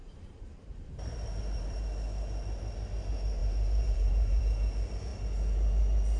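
A faint low rumble, then about a second and a half in a much louder, steady rumble of a BNSF diesel locomotive pulling a double-stack container train past close by, with a thin, steady high whine over it.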